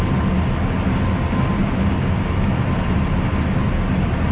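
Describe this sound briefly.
John Deere combine harvester running steadily at working speed, its engine and machinery making a continuous drone while the unloading auger empties grain into a trailer.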